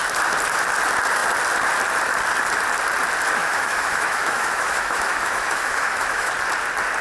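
Audience applauding: dense, steady clapping from a large crowd that starts all at once.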